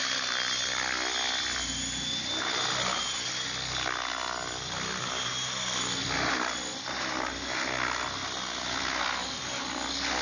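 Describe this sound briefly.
700-size radio-controlled helicopter flying, its rotors running with a steady high whine. The rotor sound swells and dips as it manoeuvres.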